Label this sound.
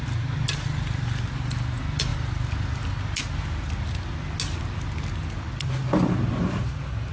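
cooking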